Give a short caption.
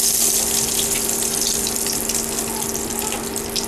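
Butter and oil sizzling as they foam in a nonstick pan, with scattered small pops and crackles; the sizzle slowly dies down, over a faint steady hum.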